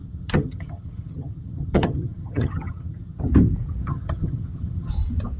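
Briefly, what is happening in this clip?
Water lapping against a small boat's hull, with irregular knocks and clacks over a steady low rumble.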